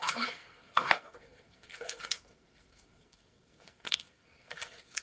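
Hard plastic surprise-egg capsule being pulled apart and handled: a scattering of short, sharp clicks and knocks with quiet gaps between them, and a quick cluster of them near the end.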